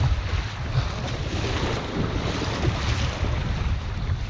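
Wind buffeting an action camera's microphone on a kayak at sea, a heavy fluttering rumble over the rushing wash of choppy ocean water.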